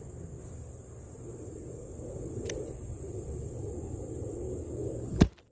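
Low rustling and handling noise, then a single sharp thump about five and a half seconds in as the camera stand topples over onto the ground; the sound cuts out almost entirely right after it.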